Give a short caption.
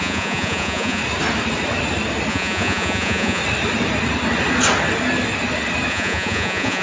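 Coaches of a departing express train rolling past at close range, a steady wheel-on-rail rumble carrying a constant high-pitched whine.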